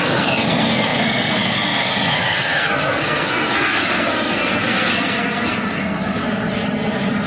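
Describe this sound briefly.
Electric ducted-fan RC jet in flight, its fan giving a loud, steady rushing whine whose pitch sweeps up and down as it passes to and fro overhead.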